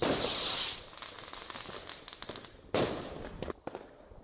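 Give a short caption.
Fireworks going off.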